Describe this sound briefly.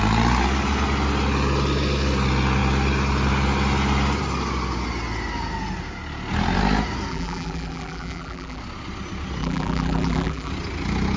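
Mahindra Arjun 605 4x4 tractor's diesel engine revving hard under load as the tractor climbs out of the water through deep mud.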